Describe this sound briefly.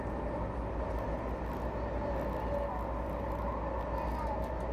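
Meitetsu 2200 series electric train running, heard from inside the front of the train: a steady rumble of wheels on rail with a steady high whine over it.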